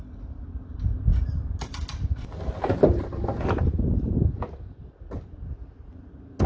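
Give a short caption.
A bonfire of branches crackling.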